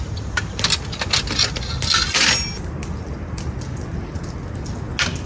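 Flat metal kebab skewers clicking and clinking against a large metal tray and each other as chicken pieces are threaded on and the skewers laid down. A quick cluster of clinks with a short scrape comes about two seconds in, and one sharp clink near the end.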